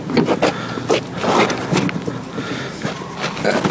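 Handling noises: scattered light clicks and knocks, with rustling of the plastic bags packed in the car.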